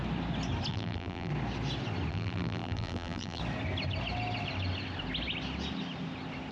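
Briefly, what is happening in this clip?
Birds chirping and calling, many short high chirps over a steady outdoor background.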